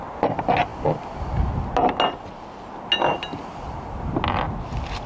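A corroded metal deck cleat and its bolts being handled and set down on a fibreglass deck: a series of knocks and clinks, some with a brief metallic ring, then a short scrape about four and a half seconds in.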